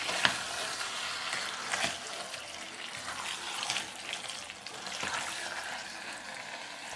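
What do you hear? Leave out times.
Beef tripe and fresh spinach sizzling in tomato sauce in a pot while a wooden spatula stirs, with knocks and scrapes of the spatula against the pot. A few sharp knocks come first.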